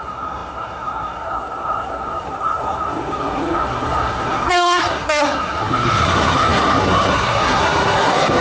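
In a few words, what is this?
freight train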